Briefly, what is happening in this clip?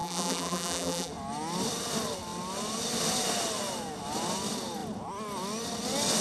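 Motorcycle engine running on the move, its pitch repeatedly falling and rising as the rider eases off and opens the throttle.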